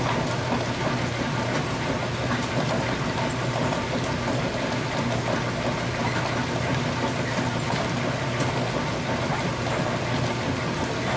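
Steady rain pattering on the forest, with scattered individual drops ticking, over a steady low hum.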